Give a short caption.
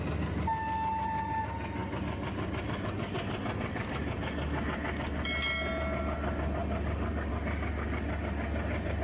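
Train running on rails with a steady low rumble and clickety-clack. Short horn tones sound a few times.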